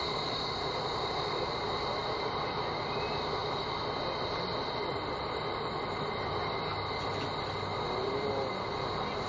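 JNR Class C57 steam locomotive C57 1 standing in steam, giving a steady, even hiss of escaping steam with a high, whistling edge.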